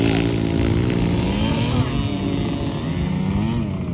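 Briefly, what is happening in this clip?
Small youth motocross bikes running laps, their engines revving up and down in pitch as they go through the corners, with more than one engine heard at once.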